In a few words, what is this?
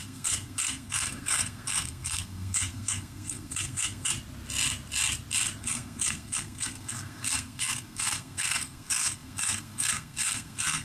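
safety razor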